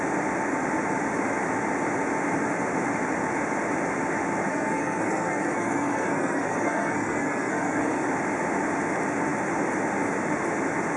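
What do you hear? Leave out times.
Cabin noise inside a Boeing 777-300ER taxiing: a steady, even rumble and hiss from its engines and air conditioning, with a constant high tone just under it.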